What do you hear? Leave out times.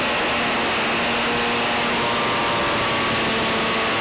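Model airplane's motor and propeller running steadily, heard close from a camera mounted on the plane, under heavy wind and vibration noise. The motor's pitch steps slightly up and down several times.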